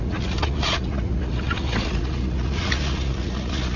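Paper food wrapper crinkling and rustling in hands, in two short spells about half a second in and again around three seconds in. Under it runs a steady low hum inside a parked car's cabin.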